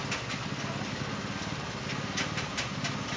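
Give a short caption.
A small engine running steadily at an even pitch.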